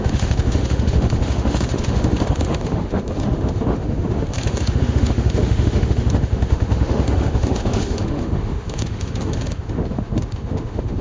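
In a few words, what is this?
motorcycle engine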